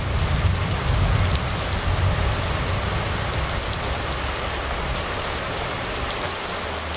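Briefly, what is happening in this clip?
Steady rain falling on a street and wet road, an even hiss.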